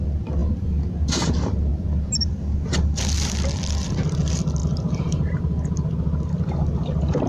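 Water splashing in two bursts, a short one about one and a half seconds in and a longer one around three and a half seconds in, over a steady low hum.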